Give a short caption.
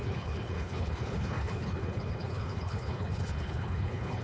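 Intermodal freight cars rolling past: a steady rumble of steel wheels on rail.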